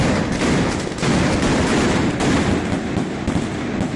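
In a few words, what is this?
firecrackers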